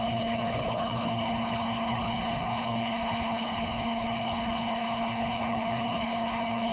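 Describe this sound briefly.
Electric fuel-transfer pump on a yard fuel tank running with a steady hum while a truck is fueled.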